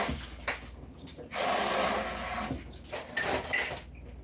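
Kitchen tap running in two spells of about a second each, followed by a few sharp clinks and knocks of kitchen items.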